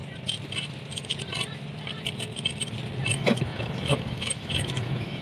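Metal hand tools and engine parts clinking and rattling against each other in irregular short clicks, with a few heavier knocks in the middle.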